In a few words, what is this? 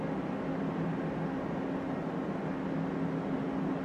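vehicle engine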